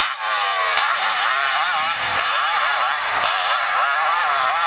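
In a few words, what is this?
ATV engine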